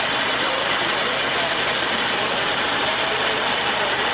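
Crop sprayer's pump and driving engine running steadily close up, an even mechanical drone with a hiss over it.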